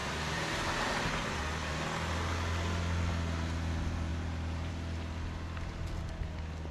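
2021 Ford Bronco's engine running at crawling speed as the vehicle moves past and away on a dirt trail: a steady low hum with tyre noise over the dirt. A few knocks come near the end.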